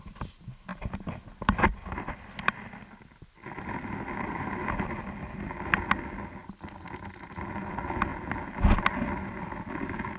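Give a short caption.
Footsteps crunching in snow.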